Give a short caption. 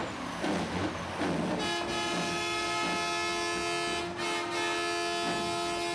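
Diesel semi trucks running.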